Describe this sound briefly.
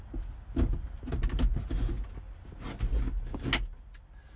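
Car radio being pushed into a Ford F-350 dashboard and the plastic dash trim pressed home around it: scraping, clicking and knocking of plastic and metal.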